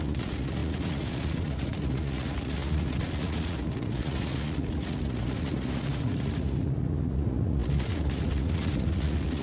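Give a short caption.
Heavy rain hitting a car's windshield and roof, heard from inside the moving car, over a steady low rumble of road and engine noise.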